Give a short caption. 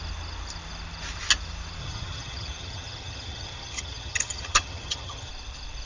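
Steady chorus of insects such as crickets, as a high constant trill over a low continuous hum.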